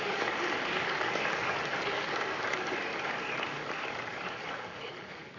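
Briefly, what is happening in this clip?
Audience applauding.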